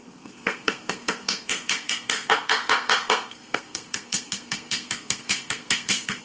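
Knife chopping on a cutting board: two runs of quick, even strokes, about five a second, with a short pause between them.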